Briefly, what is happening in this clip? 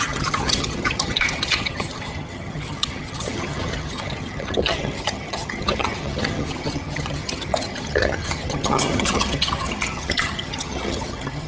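Spectacled bear licking and chewing small cut pieces of food through the bars, in irregular wet smacks and clicks, over a low steady hum.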